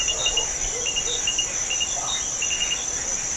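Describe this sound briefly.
Insects calling.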